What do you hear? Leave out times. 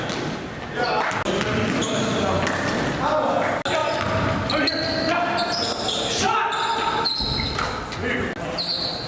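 Basketball bouncing on a gym floor as players dribble during a game, with players' indistinct shouts and chatter echoing in a large gym.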